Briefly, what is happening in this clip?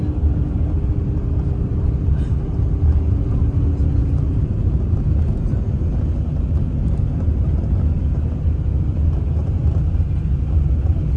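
Inside a moving bus: steady engine and road rumble.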